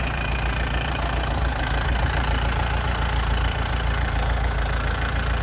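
Yanmar FX32D compact tractor's four-cylinder diesel engine idling steadily.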